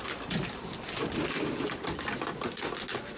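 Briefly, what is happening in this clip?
Plastic clicks and rattles of a pet carrier being unlatched and its top lid lifted open.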